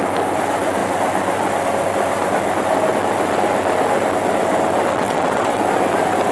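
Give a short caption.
Steady rumble of a river launch running at speed, its engine running under the rush of water along the hull and wake, heard on board.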